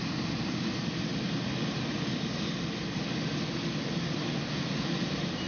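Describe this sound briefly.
Claas Lexion 760 combine harvester running under load as it cuts and threshes wheat: a steady drone of its engine and threshing machinery that does not change.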